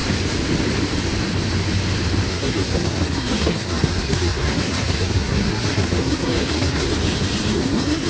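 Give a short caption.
Coal train hopper cars rolling past close by: the steady running noise of steel wheels on the rails.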